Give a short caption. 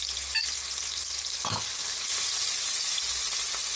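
Chopped onions, garlic, spring onions and peppers sizzling in hot oil in an aluminium pot, a steady hiss that slowly eases.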